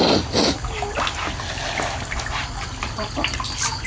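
Catfish feeding at the water surface of a cement tank, taking pellet feed: small pops, drips and slurps of water throughout, with two louder splashes in the first second.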